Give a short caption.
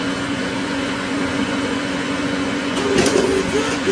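A steady low hum over faint hiss.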